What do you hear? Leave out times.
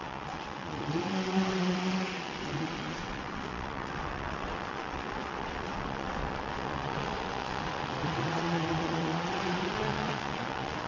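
Steady road-traffic noise heard inside a concrete pedestrian underpass.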